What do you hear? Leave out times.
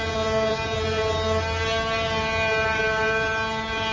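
Electric detail sander with a triangular pad running steadily, with a high buzz, while sanding back paint on a wooden cupboard door.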